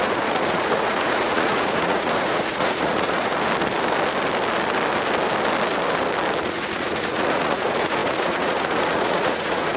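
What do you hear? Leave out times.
Steady wind rush over the microphone of a Suzuki SV650 motorcycle cruising at speed, with the 645 cc V-twin's running and road noise mixed in beneath.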